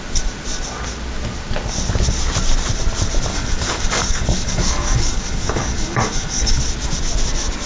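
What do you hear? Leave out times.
Whiteboard eraser wiping marker drawing off a whiteboard.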